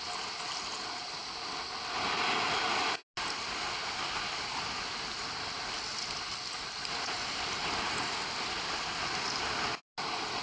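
Steady rush of choppy seawater and wind close to the water surface, broken three times by a brief silent gap.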